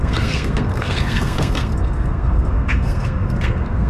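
Fishing reel and tackle clicking and creaking at irregular intervals while a hooked fish is reeled in from a kayak, over a steady low rumble.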